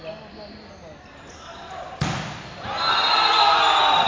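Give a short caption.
Volleyball rally.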